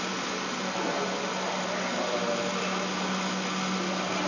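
A small motor running steadily: a constant low hum with an even hiss over it.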